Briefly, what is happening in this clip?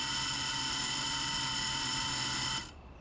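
Geprc Cinelog 35 FPV drone's brushless motors spinning up while it sits grounded. There are two short bursts.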